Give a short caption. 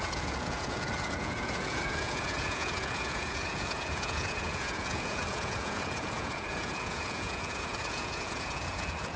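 Ola S1 Pro electric scooter's motor whine climbing slowly and steadily in pitch as the scooter gathers speed, over a constant rush of wind and road noise on the microphone.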